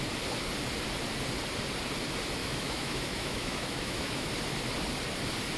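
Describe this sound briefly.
Waterfalls and rapids on a river: a steady, unbroken rush of falling white water.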